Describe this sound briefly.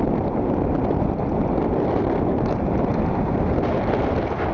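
Loud, steady wind rush buffeting an action camera's microphone as a downhill mountain bike descends a dry dirt trail at speed, mixed with the tyres running over the dirt.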